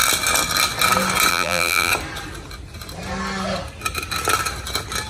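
Puppies' metal food bowls clinking and rattling on concrete as the pups eat and push them with their muzzles, busiest in the first two seconds.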